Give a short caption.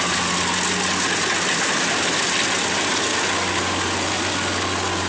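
Diesel engines of a Kubota rice combine harvester and a small tracked rice carrier running steadily while working the paddy.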